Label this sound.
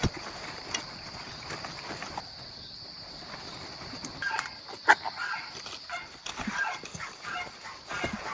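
bamboo shoot cutting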